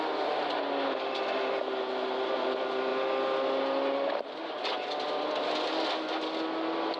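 Rally-prepared Toyota Corolla's engine pulling hard, heard from inside the caged cabin: the engine note climbs steadily, drops suddenly about four seconds in, then climbs again.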